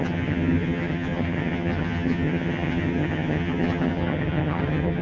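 Sgwd yr Eira waterfall in heavy flood, heard from behind the falling curtain of water: a loud, steady rush of water pouring onto rock, with spray and air buffeting the microphone.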